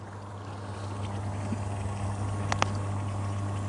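The OASE AquaOxy 4800 pond aerator's air pump running with a slight, steady hum, just switched on and pushing air to the aerator balls, over faint bubbling from the aeration. The hum grows a little louder over the first second or so, and two quick clicks come about two-thirds of the way through.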